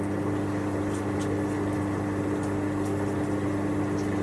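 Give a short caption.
Hotpoint HF8B593 washing machine in the cool-down stage of its 90°C cotton wash, running with a steady low hum and the sound of moving water. Irregular clicks and drips come through now and then.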